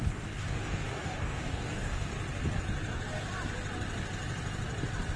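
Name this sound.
crane engine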